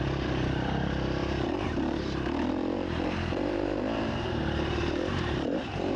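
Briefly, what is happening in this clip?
Enduro dirt bike engine revving up and falling back again and again as the bike is ridden hard over a dirt track, heard from a camera mounted on the bike.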